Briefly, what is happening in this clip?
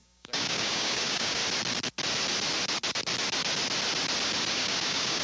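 Steady, loud hiss like static from an old analogue videotape soundtrack.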